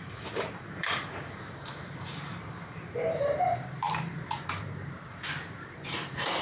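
Scattered light clicks and taps of kitchenware on a ceramic plate, with two sharper taps about half a second in and near the end, over a low steady hum.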